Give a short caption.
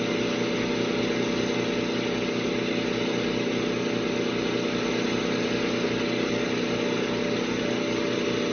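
A motor-driven machine running steadily, a constant hum with no change in pitch or level.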